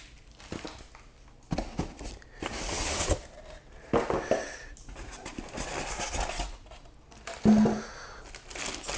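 Plastic packaging crinkling and rustling, with light irregular clicks and knocks of small plastic hose fittings and clips being handled and taken out of the box.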